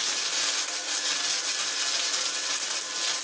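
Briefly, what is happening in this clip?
Stick (MMA) welding arc crackling and hissing as a UONI-13/55 electrode is run on rusty steel on a DEKO 200 inverter welder.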